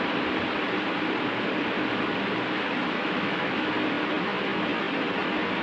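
Steady background hiss with a faint low hum and no other events.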